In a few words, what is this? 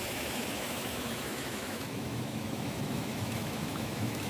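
stream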